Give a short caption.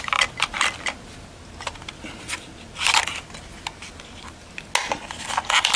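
AA batteries being handled and pressed into a clock radio's plastic battery compartment: scattered small clicks and rattles.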